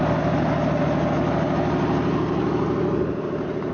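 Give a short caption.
Robinson R44 helicopter's piston engine and rotor running steadily on the ground.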